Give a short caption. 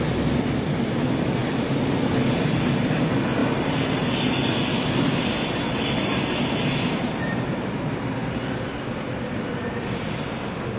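ÖBB class 4020 electric multiple unit pulling away and accelerating, its motor whine rising steadily in pitch over rolling wheel noise.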